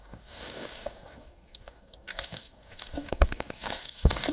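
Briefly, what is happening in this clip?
Hooked bream splashing and thrashing at the water's surface while being played on the line.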